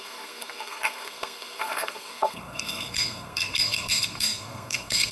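Small sharp metallic clicks of an AR-15 magazine catch and its button being worked in the lower receiver. A few single clicks come first, then a quicker scatter of clicks from about halfway on.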